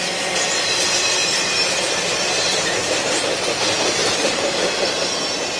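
Freight train cars rolling past: the tail of an intermodal train of trailers on flatcars on the near track and loaded coal hoppers crossing the overpass above. It is a steady rumble and clatter of steel wheels on rail, with thin squealing tones.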